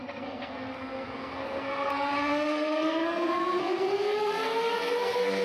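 Ferrari F310B Formula 1 car's V10 engine accelerating hard, its high-pitched note rising steadily in pitch and growing louder as the car comes closer.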